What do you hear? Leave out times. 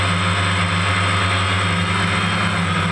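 Quadcopter drone's motors and propellers humming steadily in flight, loud and close as picked up by the drone's own camera.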